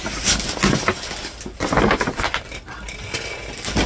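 Gift bag and its contents rustling and crinkling as they are handled, in several short rustles.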